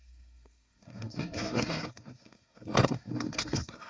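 Handling noise: fingers scraping and rubbing over the recording device close to its microphone. It comes in loud, rough bursts after about a second of near silence, with a sharp click about three seconds in.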